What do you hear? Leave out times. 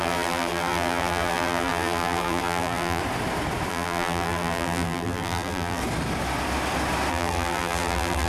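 Farm tractor's diesel engine running steadily as the tractor creeps forward at low speed.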